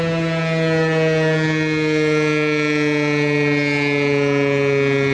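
American Signal T-135 rotating outdoor warning siren sounding a loud, steady, low horn-like tone rich in overtones, its pitch slowly and evenly dropping. It grows a little louder about a second in as the rotating horn swings toward the listener.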